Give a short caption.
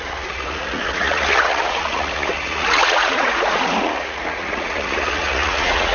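Ocean surf.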